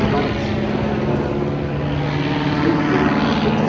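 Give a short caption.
De Havilland Tiger Moth biplane's four-cylinder Gipsy Major engine and propeller running through an aerobatic sequence.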